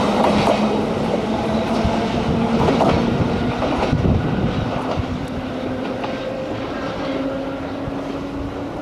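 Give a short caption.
Meitetsu 3400 series electric train passing close and running away: a motor whine that climbs slowly in pitch over the wheel and rail noise, with a few knocks of the wheels over rail joints, fading as the train recedes.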